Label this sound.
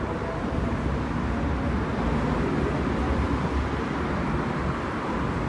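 traffic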